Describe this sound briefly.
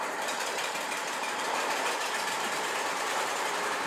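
Vintage buses' diesel engines running as they pull away and drive along the street, with passing traffic.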